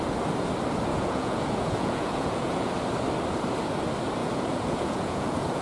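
Steady low rushing outdoor background noise with no distinct events.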